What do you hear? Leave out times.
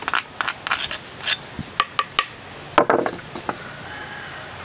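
Metal spoon scraping and clinking against a small ceramic bowl as granules are spooned into a wooden mortar.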